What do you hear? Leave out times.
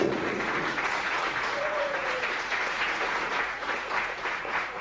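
A small crowd applauding, with dense clapping throughout and voices mixed in.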